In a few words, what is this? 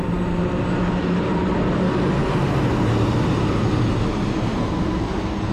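passenger train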